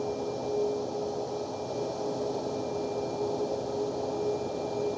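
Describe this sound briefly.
Boeing 737 MAX's jet engines running steadily at low thrust while the airliner taxis: an even rushing drone with a strong steady hum-like tone running through it.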